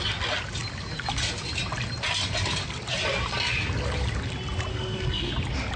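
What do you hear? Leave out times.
Water trickling and pouring in stainless steel vessels, with occasional sharp clanks of steel pots and bowls set down or knocked together.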